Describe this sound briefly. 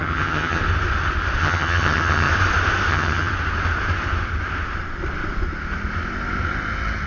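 Heavy wind rumble on an action camera on a moving motorbike, with engine notes that rise and fall in pitch a few times as the bikes work through the bends.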